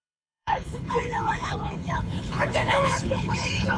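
Overlapping voices of several people talking at once in an airliner cabin, over the cabin's steady low hum. The sound drops out completely for about half a second at the start.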